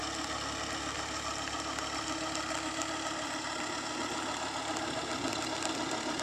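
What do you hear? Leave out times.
A long-tail river boat's engine chugging steadily as the boat passes, its pitch drifting slightly as it moves away, over the steady hiss of heavy rain on the water.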